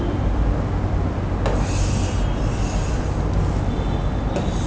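Stylus rubbing and scratching in short strokes on a smart-board screen during writing, with a single tap about one and a half seconds in, over a steady low hum.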